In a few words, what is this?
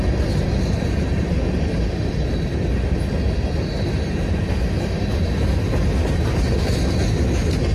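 freight train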